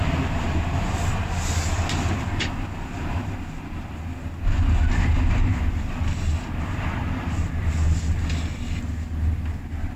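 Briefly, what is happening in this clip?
Gondola lift cabin running along its cable, a steady low rumble inside the cabin with a few light clicks.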